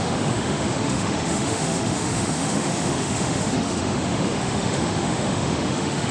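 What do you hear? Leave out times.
Steady rushing of water pouring through a dam spillway, a constant even roar with no breaks.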